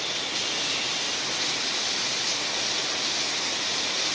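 Steady rain falling in a constant, even hiss.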